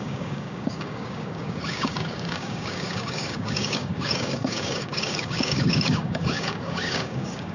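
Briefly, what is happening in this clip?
Electric RC rock crawler's 35-turn brushed motor and geared transmission whirring in short stop-start bursts as it creeps over rocks.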